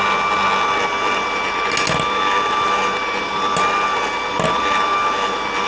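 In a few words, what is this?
hand mixer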